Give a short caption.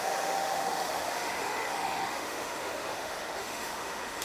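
Handheld hair dryer running steadily on its heat setting.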